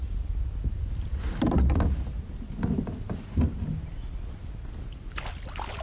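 A hooked Hampala barb splashing and thrashing at the surface beside a kayak as it is brought to the landing net, with knocks against the boat. The loudest burst of knocks and splashing comes about one and a half seconds in, and another splashing burst comes near the end.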